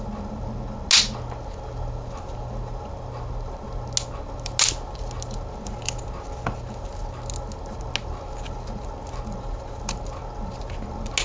Sound effects > Objects / House appliances
WOODBrk-Blue Snowball Microphone, CU Branch, Snaps, Crackles Nicholas Judy TDC
A branch snapping and crackling.
Blue-brand, Blue-Snowball, branch, crackle, foley, snap